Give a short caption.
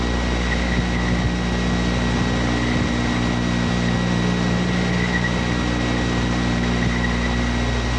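Steady electrical hum with a faint high whine under constant hiss, the background noise of an old videotape soundtrack; no ball kicks stand out.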